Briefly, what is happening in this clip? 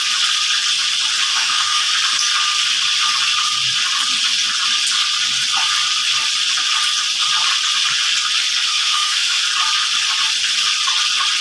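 A steady hiss throughout, with faint scrapes of a plastic spoon mixing a chopped filling in a plastic bowl.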